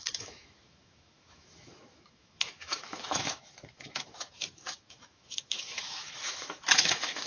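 Paper pages of a ring binder being turned by hand: faint rustling and small handling clicks, starting about two and a half seconds in and busiest near the end.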